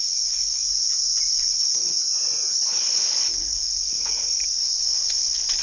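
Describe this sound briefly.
Insects chirring steadily and high-pitched in the background.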